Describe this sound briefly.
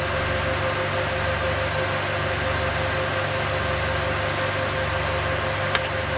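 Steady whir and hum of a running file server, its cooling fans and eight IDE hard drives, with a held tone and a slow pulsing low hum.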